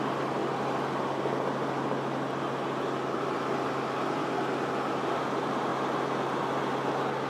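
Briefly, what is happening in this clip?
Robinson R44 Raven helicopter in flight, heard from inside the cabin: the engine and rotors make a constant drone with a steady low hum underneath.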